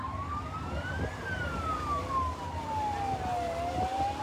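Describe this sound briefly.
Vehicle siren wailing.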